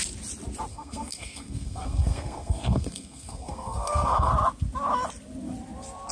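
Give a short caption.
A flock of backyard hens clucking.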